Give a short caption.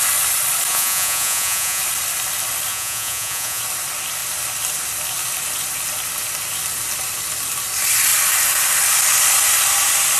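Marinated chicken leg pieces sizzling loudly in hot oil on a ridged grill pan, starting as the first piece goes down.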